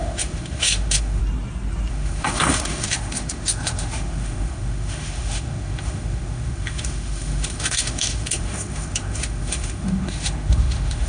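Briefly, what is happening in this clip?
Light metal clicks and clinks, scattered and irregular, as a small steel ring with inward spikes is turned over and screwed together by hand, with keys jangling at times.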